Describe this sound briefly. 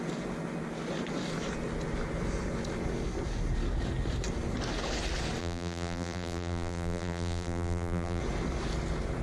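Steady hum of a small fishing boat's engine running at idle.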